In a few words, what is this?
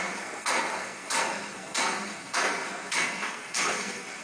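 hammer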